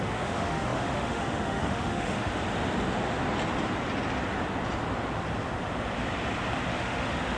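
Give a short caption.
Tram running on its rails: a steady rumble of wheels on track.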